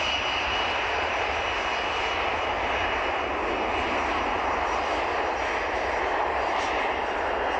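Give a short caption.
Embraer ERJ-145 regional jet's Rolls-Royce AE 3007 turbofans running at taxi power.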